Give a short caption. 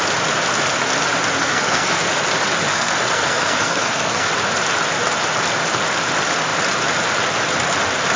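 Rain falling steadily, an even hiss that holds at the same level throughout without letting up.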